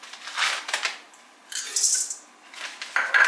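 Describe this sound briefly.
Cacao nibs shaken from a small container into a stainless steel mixing bowl, rattling against the metal in several short bursts.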